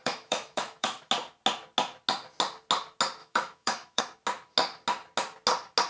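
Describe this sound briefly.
Hammer driving a nail into a wooden 4x4 post.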